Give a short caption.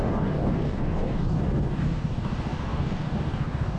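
Vitacci XMT 250 motorcycle engine running as the bike decelerates from highway speed, its note dropping in steps.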